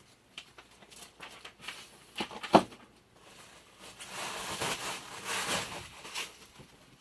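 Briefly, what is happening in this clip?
A closed Damascus-steel linerlock folding knife with mammoth-tooth handle scales being turned in the hand: light clicks and rubbing.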